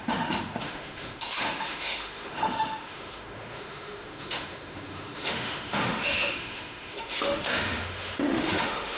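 Irregular metal clanks and knocks, some with a short ring, as steel parts of a hydraulic butt fusion welding machine are handled; the facing tool is set down into the machine frame, with the loudest knocks in the last few seconds.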